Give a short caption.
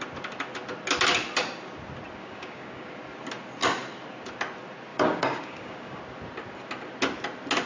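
Scattered clicks, knocks and clatter of a screwdriver and metal parts as the replacement high-voltage capacitor is screwed back into a microwave oven's chassis.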